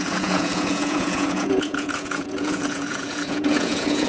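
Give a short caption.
Axminster AC370WL wood lathe running with a steady motor hum while a gouge cuts a spinning lime (linden) wood bowl blank, the tool hissing and scraping through the wood.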